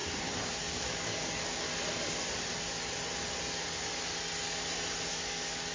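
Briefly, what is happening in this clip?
Pressure-washer wand spraying a steady fan of water onto a pickup's paint in a final rinse, over a steady machine hum.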